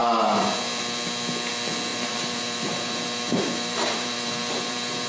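Steady faint electrical hum, with a brief sound of a man's voice just after the start and a single small click about two-thirds of the way through.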